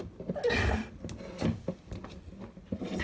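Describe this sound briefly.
A few sharp knocks and short scrapes on a hardwood floor: a Russian tortoise's claws and shell scraping and bumping against the wood as it pushes into a corner under the trim.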